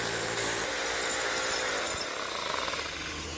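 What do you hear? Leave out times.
Hammer drill boring into concrete, its motor running steadily under the grinding of the bit, with a dust-extraction vacuum hose at the hole.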